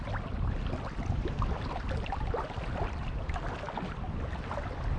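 Shallow seawater sloshing and gurgling close up around a person wading through it, with many small splashes and bubbly pops over a steady low rumble.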